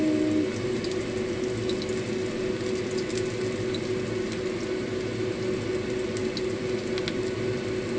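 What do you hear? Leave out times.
Battered banana pieces frying in hot oil in a pan: a steady sizzle with scattered small crackles, over a steady low hum.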